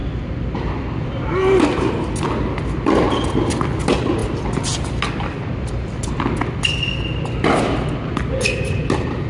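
Tennis ball being struck and bouncing on an indoor court, sharp knocks at irregular intervals, with a couple of short high squeaks among them, over a steady low hum.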